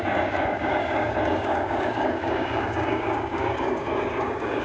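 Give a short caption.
LGB G-scale model steam locomotives running along the track, a steady, even running noise with a constant low hum.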